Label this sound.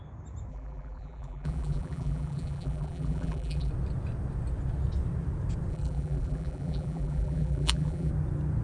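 wind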